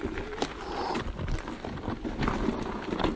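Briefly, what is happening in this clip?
Electric mountain bike ridden over rough trail: the bike rattles, with scattered short clicks and knocks over a steady low rumble.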